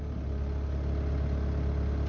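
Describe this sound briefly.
Takeuchi TL150 compact track loader's four-cylinder diesel engine running steadily while the loader arms are raised.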